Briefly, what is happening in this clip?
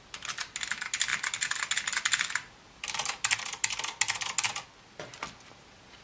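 Fast typing on Alps-switch mechanical keyboards, White Alps on a plastic plate and Blue Alps, compared for sound.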